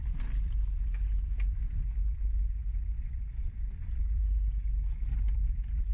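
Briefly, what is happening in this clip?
A car driving, with a steady low rumble and frequent small rattles and knocks throughout.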